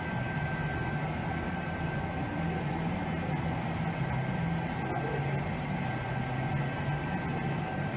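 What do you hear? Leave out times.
A steady engine drone under a constant hiss, its low hum wavering slightly in pitch, with a thin steady high tone running through it.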